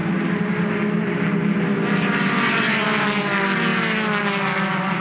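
Formula Ford single-seater race cars running hard, their engines a loud, steady drone, with one car's engine note dropping in pitch as it passes close by about two and a half to three and a half seconds in.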